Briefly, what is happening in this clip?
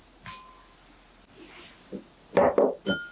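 A clear plastic piping bag crinkling loudly in two long stretches as it is opened out and fitted over the rim of a drinking glass.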